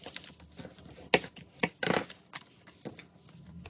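Cardstock being folded and handled on a table: scattered crisp clicks and short paper rustles, the sharpest about one and a half seconds in and a quick cluster around two seconds.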